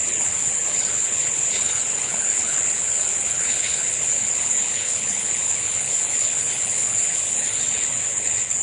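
Steady high-pitched drone of an insect chorus in swamp forest, with a few faint bird calls over it.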